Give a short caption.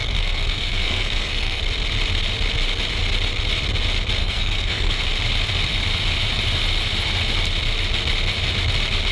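Race car at speed on track, heard from inside the cabin: a loud steady rush of wind and road noise, with the engine's note faintly audible climbing several times as the car accelerates.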